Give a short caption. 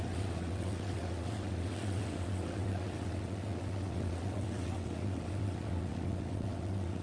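A wooden fishing boat's engine running steadily with a deep hum, over the rush and splash of water along the hull as it pushes through choppy sea.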